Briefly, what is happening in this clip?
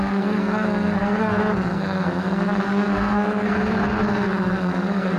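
F450 quadcopter's motors and propellers hovering, a steady buzz whose pitch wavers up and down as the flight controller corrects.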